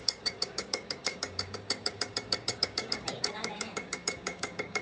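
A metal hand tool tapping rapidly against a steel brake caliper pin clamped in a lathe chuck: a fast, even run of light metallic taps, about nine a second, each with a short bright ring.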